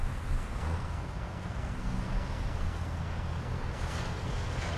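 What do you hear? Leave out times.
Heavy diesel semi-trucks and other road traffic going by, with a steady low engine drone under tyre and road noise.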